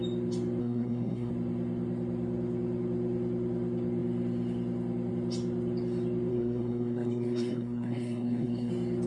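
Countertop microwave oven running, a steady low hum.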